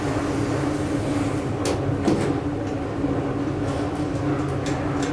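1985 KONE inclined elevator cab in travel: a steady drive hum with a constant low tone, broken by a few sharp clicks and knocks about one and a half seconds in and several more in the second half.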